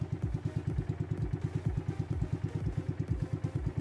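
Small fishing boat's gasoline engine running steadily under way, an even putter of about ten beats a second.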